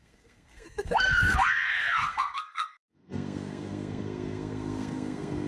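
A person screams shrilly for nearly two seconds, starting about a second in. After a sudden cut there is steady background noise with a faint low hum.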